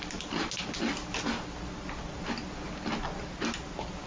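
Mouth-closed chewing of a crisp chocolate-coated biscuit: scattered crunches, several in the first second and a half, fewer after, and one sharp click near the end.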